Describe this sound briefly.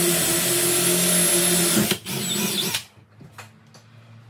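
Cordless drill with a long drill bit boring through a wall to the outside, running in a steady whine.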